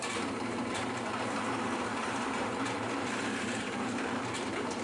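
Benchtop drill press running steadily, its thin twist bit boring entry holes through a square wooden blank covered in a taped paper pattern.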